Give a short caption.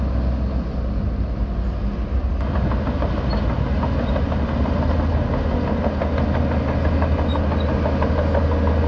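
Shantui DH17 C2 crawler bulldozer's diesel engine running steadily under load, with a dense clanking rattle from its steel tracks as it pushes dirt.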